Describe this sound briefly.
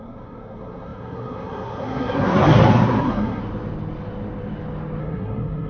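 A vehicle passing close at speed.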